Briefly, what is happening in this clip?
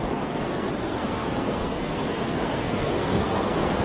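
Sea waves washing onto a sandy beach in a steady, unbroken rush, with some wind buffeting the microphone.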